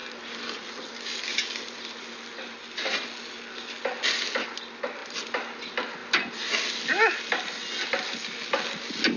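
Sausages and asparagus sizzling on a barbecue grill, with repeated sharp clicks and knocks of a utensil as the food is turned. A brief squeak comes about seven seconds in.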